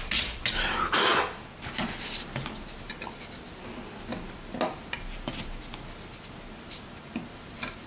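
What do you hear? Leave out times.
Dremel rotary tool with a cut-off disc, grinding through the plastic ties under an N scale model railway turnout: a loud motor whine whose pitch dips and recovers as the disc bites.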